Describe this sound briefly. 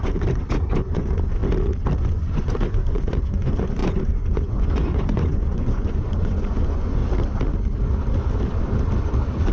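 Wind buffeting the microphone of a camera mounted on a mountain bike riding downhill, over a steady rumble of knobby tyres on a rocky gravel trail. Frequent sharp clicks and knocks come from the bike rattling over stones.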